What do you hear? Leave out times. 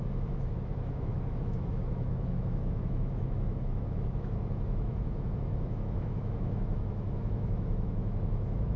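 Scania P410 truck's diesel engine running steadily while driving, heard from inside the cab along with a low road rumble.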